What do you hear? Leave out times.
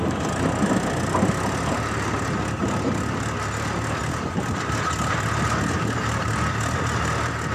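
A toy vehicle's small electric motor and gears whirring steadily.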